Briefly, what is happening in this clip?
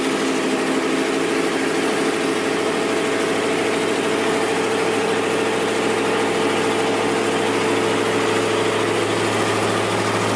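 Dump truck engine running steadily, driving the hydraulic hoist that raises the tipper body loaded with stone blocks.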